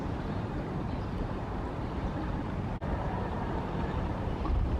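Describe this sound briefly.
Shallow stream water running steadily.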